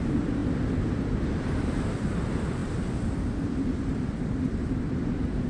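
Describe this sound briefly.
Wind ambience.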